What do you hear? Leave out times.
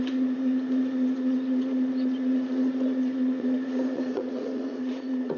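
A steady, even hum on one low tone, with fainter higher tones above it, running unchanged throughout, with a few faint clicks.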